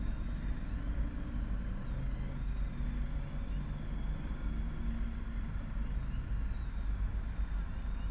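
Steady low rumble of road traffic heard from inside a car's cabin, with a faint high tone that rises and falls a few times above it.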